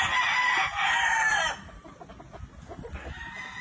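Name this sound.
rooster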